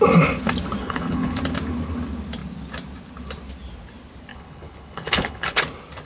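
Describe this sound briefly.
Small clicks, taps and handling noises as a wheel axle is worked through a model locomotive chassis by hand.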